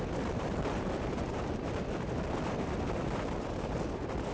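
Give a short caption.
Wind buffeting a microphone held out of a moving train's carriage window, over the steady running noise of the passenger train.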